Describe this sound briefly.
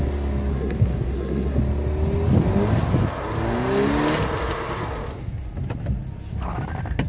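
2010 Jeep Patriot's four-cylinder engine revving hard and holding high revs while its wheels spin in hard-packed snow.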